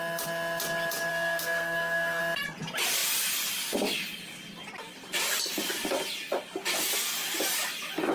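A pneumatic nail gun firing a rapid run of nails into plywood over a steady hum. After a sudden cut comes a large wooden drawer sliding out of a cabinet, with wood scraping and several knocks as it is pulled and handled.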